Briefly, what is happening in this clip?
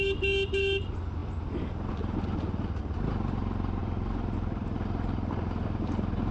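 Motorcycle engine running steadily while riding over a rough dirt road.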